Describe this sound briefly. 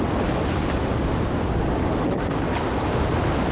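Rushing whitewater of a Class IV river rapid, heard from a raft running it, with wind buffeting the microphone.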